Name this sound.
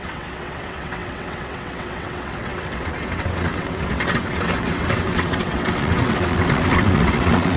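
tractor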